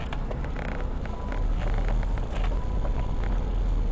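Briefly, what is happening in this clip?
A 4x4 (a Ford Maverick) driving slowly over a rough, muddy off-road track: a steady low engine and road rumble with scattered knocks and rattles as it goes over bumps.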